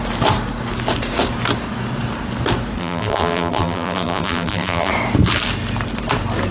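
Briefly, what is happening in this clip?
Slime being squeezed and pressed in the hands, popping with a dozen or so small, sharp clicks at irregular intervals.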